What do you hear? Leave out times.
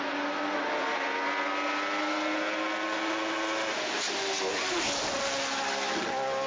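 Judd V8 racing engine in a BMW E36 hillclimb car, revving very high and climbing in pitch through the gears. The pitch drops sharply on lifts and downshifts into the corners.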